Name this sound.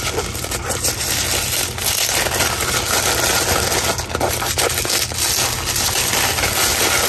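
paper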